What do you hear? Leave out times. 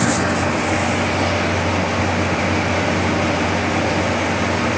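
Steady low hum of an LNG carrier's machinery heard on deck during its sea trial, over an even rushing noise.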